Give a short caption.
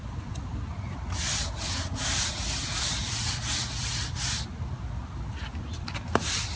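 A stiff-bristled push broom on a long pole scrubbing wet water-based stain into stamped concrete in repeated back-and-forth strokes.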